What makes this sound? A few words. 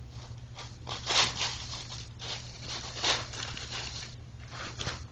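tissue paper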